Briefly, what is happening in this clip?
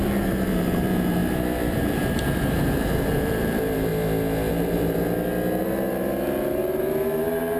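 Aprilia Tuono motorcycle engine heard from onboard at track speed over heavy wind rumble. Its pitch climbs under acceleration and falls off through the corners.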